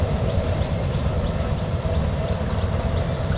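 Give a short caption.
Outdoor background noise: a steady low rumble with a thin, high-pitched whine and faint scattered ticks.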